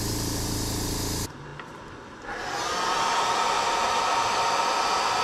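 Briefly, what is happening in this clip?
Airbrush spraying paint in hissing bursts.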